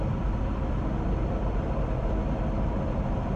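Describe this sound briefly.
Steady rumbling running noise of a train moving along the track, heard from the front of the train, with a faint steady high tone.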